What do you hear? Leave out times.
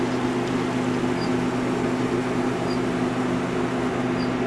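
BUNN two-bowl slush machine running with its freezing set to ice and its augers turning: a steady machine hum. Water pours in a thin stream from a plastic jug into one bowl.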